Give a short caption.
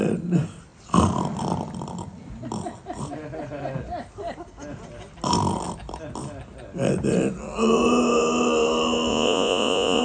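A voice making wordless sounds: sliding whoops and burp-like grunts in separate bursts.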